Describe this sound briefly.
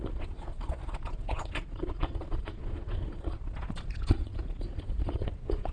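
Close-miked chewing and crunching of fried jengkol: irregular wet mouth clicks and crackles as the food is bitten and chewed.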